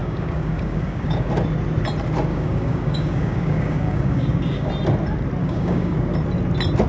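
Steady low rumble of road traffic and street noise, with a few light clicks and taps as a glass soda bottle is handled over plastic cups.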